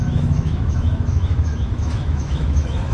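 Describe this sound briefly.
Market-street ambience: a steady low rumble of traffic.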